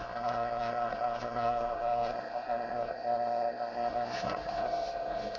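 Recording of a Federal Signal Thunderbolt civil defense siren played back from a laptop, sounding a steady two-note chord with no rise or fall. A few sharp clicks come through, one about a second in and two near the end.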